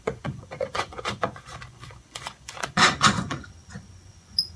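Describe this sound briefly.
Hand work on wood.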